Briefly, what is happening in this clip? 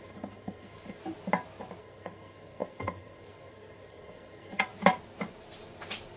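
Metal air-filter housing of a Trabant 601 engine being handled and fitted: scattered knocks and clicks.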